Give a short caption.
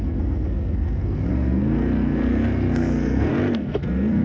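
Formula offroad car's engine revving hard. Its note rises and falls again and again in quick swells as the throttle is worked.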